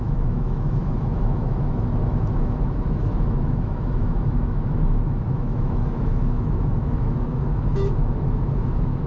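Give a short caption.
Cabin noise inside an Opel Corsa-e electric car accelerating on a motorway.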